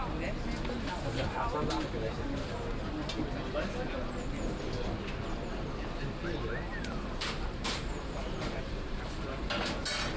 essen, flachsmarkt, gulaschkanone
Am Markt zum Mittag. Menschen bestellen Essen an einer Gulaschkanone. Einem Markwagen de lokalen Eintopf anbietet.
At the market at noon. People ordering food at the gulaschkanone - a market wagon that sells local stew.
Projekt - Stadtklang//: Hörorte - topographic field recordings and social ambiences